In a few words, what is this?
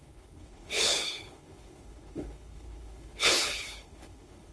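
breathing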